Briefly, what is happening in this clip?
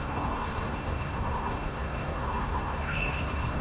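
Masked laughingthrush calling.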